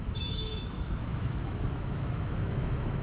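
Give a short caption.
City street traffic: a steady low rumble of passing cars and motorbikes.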